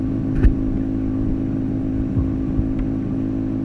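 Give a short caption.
Steady mechanical hum picked up through the water, made of several steady low tones, such as a tank pump or aerator motor.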